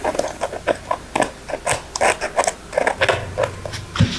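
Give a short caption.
A steel pick scraping and prying at the dry, brittle leather of an old boot upper, a run of small crunching clicks and scrapes.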